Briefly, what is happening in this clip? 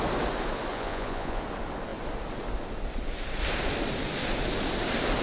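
Sea waves breaking and washing on a shingle beach.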